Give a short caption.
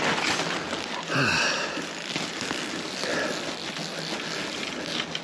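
Footsteps through dry grass and scrub, with dead twigs and stems crackling and snapping underfoot in many quick sharp clicks.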